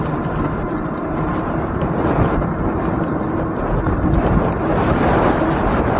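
Wind buffeting the microphone while riding along a road, a steady rumbling rush, with a faint steady hum underneath.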